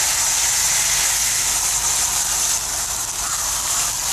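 Steady sizzling hiss from oil and alcohol burning on a hot flat-top hibachi griddle under a flaming onion volcano, easing slightly about halfway through.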